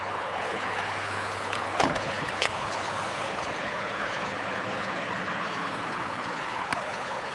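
A car door shutting with a sharp knock about two seconds in, then a lighter click, over steady outdoor background noise.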